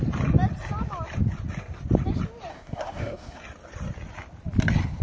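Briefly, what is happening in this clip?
People talking indistinctly over a low, uneven rumbling noise.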